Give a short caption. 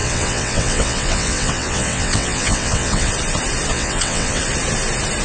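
Steady hiss of microphone and room noise, with faint, irregular ticks from a stylus writing on a tablet screen.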